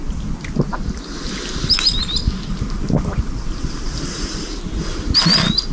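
Scattered footsteps and rustling in vegetation outdoors, with a short high bird chirp twice, about two seconds in and about five and a half seconds in.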